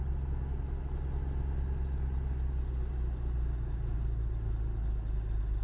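Locomotive engine idling steadily, a low even hum.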